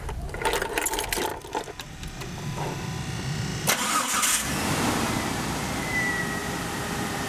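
Car engine remote-started: a few clicks of keys and key fob, then the starter cranks briefly and the engine catches about four seconds in, settling into a steady run with a high whine that slowly falls in pitch. The cranking is healthy: the battery dips only to about 9.8 volts.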